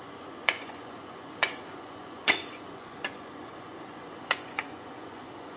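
Kitchen knife cutting soft steamed idli on a plate, its edge knocking the plate in short sharp clicks, about eight of them at uneven intervals of roughly a second.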